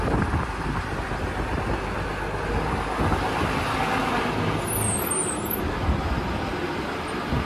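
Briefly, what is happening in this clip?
Diesel engine and road noise of a moving MSRTC BS6 bus.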